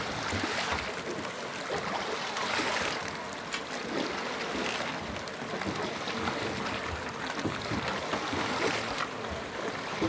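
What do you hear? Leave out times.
Water splashing and lapping around a bamboo raft being poled along a river: a steady rushing with many small splashes and knocks scattered through it.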